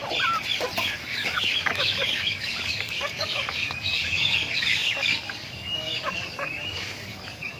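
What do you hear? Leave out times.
A flock of young chickens clucking and peeping as they feed at a bamboo trough, with scattered taps of beaks pecking.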